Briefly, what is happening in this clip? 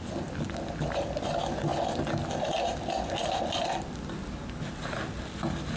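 A metal dough hook stirred by hand through flour and wet dough ingredients in a glass bowl: soft, crumbly scraping and squishing, with a few light clicks of the hook against the bowl.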